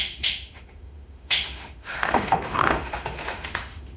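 Picture-book pages being turned by hand: a few short paper rustles near the start and about one and a half seconds in, then a longer rustling stretch as the page is smoothed open.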